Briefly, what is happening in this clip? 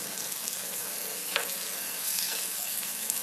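Chicken sausages sizzling steadily in hot oil and spice masala in a frying pan as they are stirred with a spoon.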